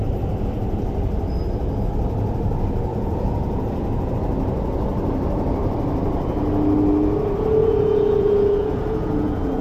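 Metro train pulling out of an underground station behind platform screen doors: a steady rumble of wheels and running gear, with a whine coming in and growing louder over the last few seconds as it accelerates away.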